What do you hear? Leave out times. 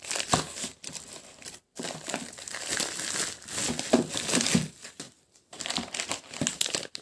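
Bubble wrap and a plastic sleeve being crinkled and torn as a knife is unwrapped from its packaging.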